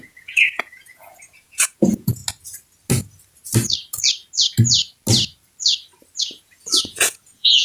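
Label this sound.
bird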